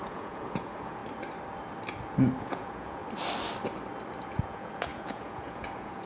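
Close-miked chewing of a mouthful of Domino's cheese burst pizza: soft wet clicks and smacks of the mouth, a brief hummed "mm" about two seconds in and a short breath through the nose a second later, over a steady background hum.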